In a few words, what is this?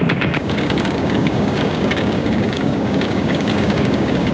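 machine gun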